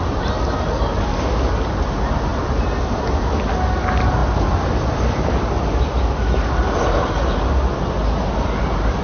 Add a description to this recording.
Low planes pass by so regularly that they mark the time. The next arrives in five minutes. In June 2012 Tegel airport is to close and planes will no longer fly here. Will the people be disturbed by their absence?